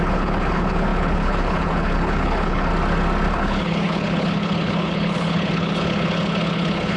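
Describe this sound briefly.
Gehl telehandler's diesel engine running steadily under load.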